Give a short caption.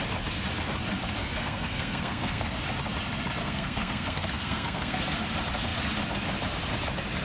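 Passenger express coaches running through the station without stopping.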